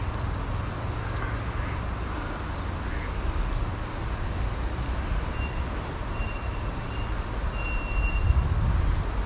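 Wind rumbling on the microphone over the steady rush of a shallow, rippling river, the rumble swelling about seven and a half seconds in. A few faint high whistles come through in the middle.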